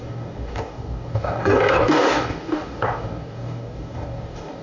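Plastic knocks and clatter from a Vidalia Chop Wizard vegetable chopper while celery chunks are loaded onto its cutting grid: two loud knocks close together about two seconds in, a lighter one about a second later.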